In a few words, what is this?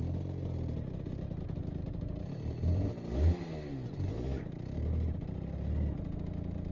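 kart engine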